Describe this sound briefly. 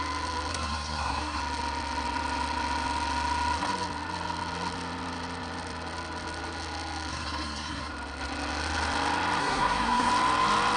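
Suzuki V-Strom 650 XT motorcycle's 645 cc V-twin engine running under way.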